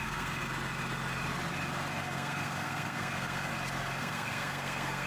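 BMW E90 3 Series engine idling steadily, an even low hum with no change in speed.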